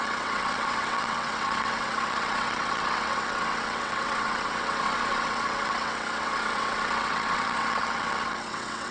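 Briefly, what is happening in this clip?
Fox go-kart's small engine running steadily while under way on a rough dirt trail.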